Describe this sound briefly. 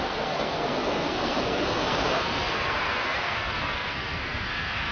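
Small surf breaking and washing up a sandy shore in slow surges, with wind rumbling on the microphone.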